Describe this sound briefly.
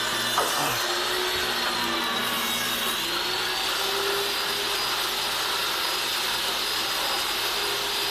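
Steady whirring of a running motor under a broad hiss.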